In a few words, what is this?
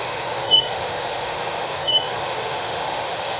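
touchscreen beep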